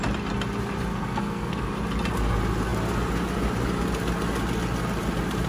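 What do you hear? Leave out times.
John Deere 6300 tractor's four-cylinder diesel engine running steadily under load while pulling a ditcher through mud.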